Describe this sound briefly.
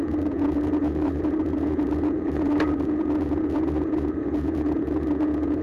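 Loud, steady rush of wind and road rumble picked up by a camera mounted on a moving road bicycle, with a steady hum throughout.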